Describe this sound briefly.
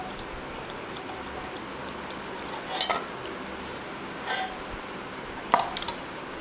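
A metal spoon clinking against a stainless steel pot and plate: several separate sharp, ringing clinks.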